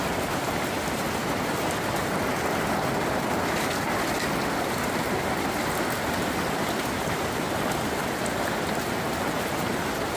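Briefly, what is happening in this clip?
Steady rain falling.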